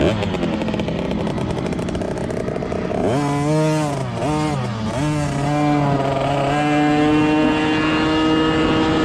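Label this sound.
dirt bike engine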